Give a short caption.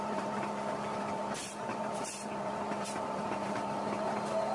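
Steady hum of a standing locomotive coupled to a coach, holding several tones without change. Late on there are a few short clicks.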